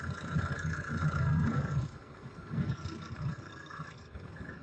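Safari vehicle engine idling: a low, uneven rumble, louder for the first two seconds and quieter after, with a faint steady high tone that fades out about two seconds in.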